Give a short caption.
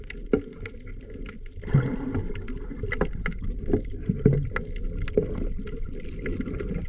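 Muffled underwater sound from a camera in its housing during a night dive: low churning water noise with many scattered clicks and crackles, and a couple of short hissing rushes of water or bubbles.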